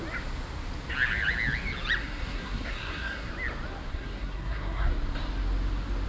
People with children enjoying a sunny Sunday in a park in the city. Noise of a water game, some traffic, 2:30 PM chimes of the town hall clock. Sony PCM-A10 recorder with Soundman OKM II Klassik microphone and furry windjammer.